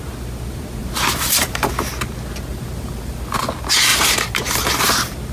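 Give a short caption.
Pages of an album photo book being turned by hand: three soft paper swishes.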